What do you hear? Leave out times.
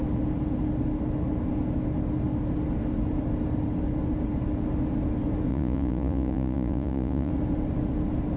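Tractor-trailer cruising at highway speed, heard inside the cab: a steady low rumble of engine and road noise with one constant hum running through it.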